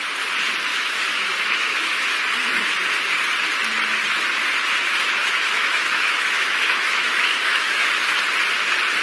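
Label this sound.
audience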